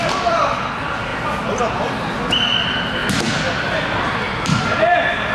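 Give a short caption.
Volleyball rally in a large gym: the ball is hit sharply again and again, with players' voices calling out over it, echoing around the hall.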